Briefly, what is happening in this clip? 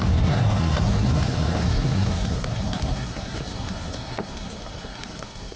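About 5000 sparklers burning together in a pit in the ground.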